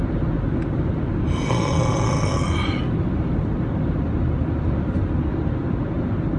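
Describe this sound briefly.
Steady road and engine rumble inside a moving car's cabin.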